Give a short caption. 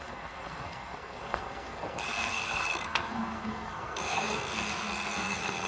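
Bicycle ride: tyres rolling over paving stones with wind rushing on the microphone, and the rattle of the ride.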